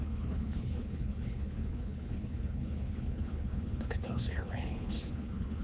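Steady low hum of indoor room tone in a large store. A brief, faint voice comes in about three and a half to four and a half seconds in.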